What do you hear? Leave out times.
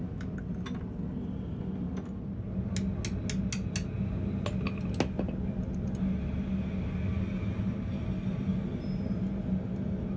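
Scattered metal clinks and light knocks as a hot steel bar is wrapped around a punch in a bench vise and the coiled piece is handled with tongs on steel, over a steady low hum.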